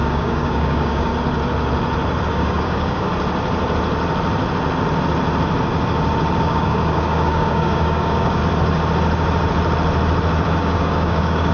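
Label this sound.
bus engine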